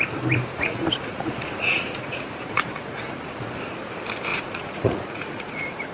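Small birds chirping in short, high calls amid scattered clicks and rustling of gear being handled as a medical kit is opened.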